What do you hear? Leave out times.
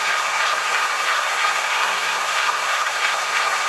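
Motor and gear drive of a Trix HO-scale SNCF 241 A model steam locomotive running with its wheels turning: a steady whirring with mechanical rattle.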